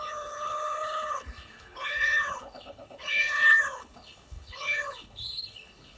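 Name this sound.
cat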